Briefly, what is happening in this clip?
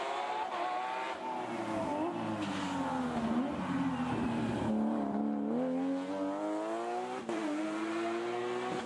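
Porsche 911 rally car's flat-six engine passing at racing speed. Its pitch falls as the car slows into the bend.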